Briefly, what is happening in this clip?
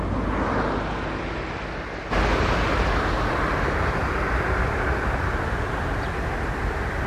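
Steady rumble and hiss of distant traffic.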